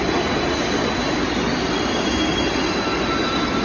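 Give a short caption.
New York City Subway R62A train slowing to a stop alongside the platform: a steady heavy rumble of wheels and running gear.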